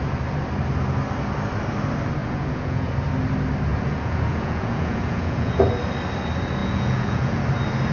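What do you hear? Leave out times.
Steady low hum and rumble of a window-type air conditioner running.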